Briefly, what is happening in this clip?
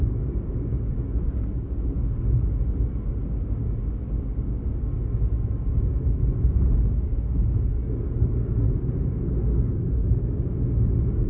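Car driving at a steady cruising speed.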